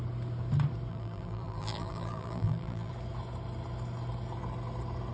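Samsung front-load washing machine running its spin cycle with a steady low hum, spinning properly again now that its clogged drain-pump filter has been cleared. A sharp click about half a second in, and a softer knock a couple of seconds later.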